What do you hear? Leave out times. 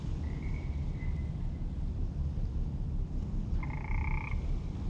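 A frog croaking at night.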